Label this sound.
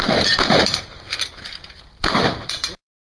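shotgun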